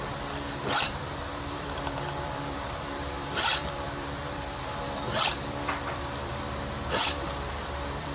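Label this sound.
chainsaw file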